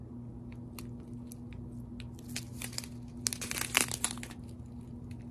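Small plastic bags of square resin diamond-painting drills being handled: scattered crinkles of the plastic, with a louder cluster of crinkling about four seconds in.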